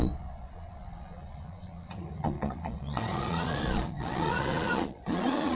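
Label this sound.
power tool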